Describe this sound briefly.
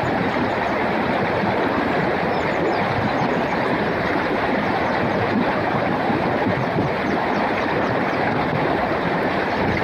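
Shallow stream running over rocks, a faint steady babble.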